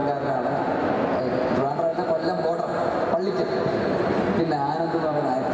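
Speech only: a man talking in Malayalam into a handheld microphone.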